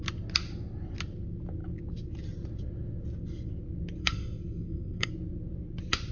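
Sharp plastic clicks from the ignition switch of a Snap-on butane soldering iron being flicked to light it. There are about seven clicks at irregular intervals.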